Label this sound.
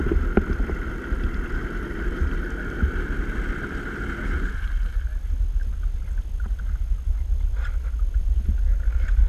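boat engine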